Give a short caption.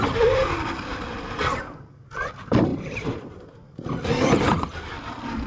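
Radio-controlled monster truck running: its motor whines and revs in several bursts with short breaks between them, mixed with tyres scrabbling and banging on dirt and ramps.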